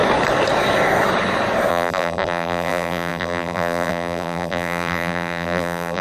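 HO-scale model train running along the track, heard from a camera riding on it: a steady rolling rumble with occasional sharp clicks as the wheels cross rail joints.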